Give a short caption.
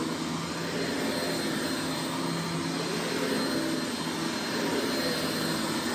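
Riccar dual-motor upright vacuum cleaner running on carpet: a steady motor hum and whine over an even rushing of air.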